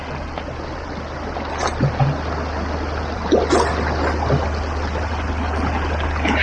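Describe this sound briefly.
Small waves lapping and splashing among shoreline rocks.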